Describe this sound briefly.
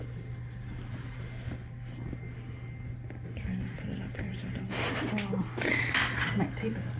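Steady low hum.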